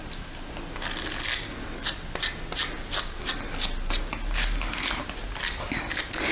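A Flexkarda slicker brush drawn in quick repeated strokes through a maltipoo's curly coat, each stroke a short rasp. The strokes come about two to three a second, starting about a second in.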